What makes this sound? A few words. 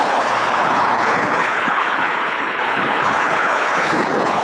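wind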